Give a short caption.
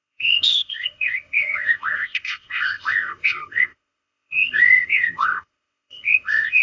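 Juvenile white-rumped shama (murai batu trotol) singing: four phrases of clear slurred whistles mixed with quick chattering notes, with short pauses between them.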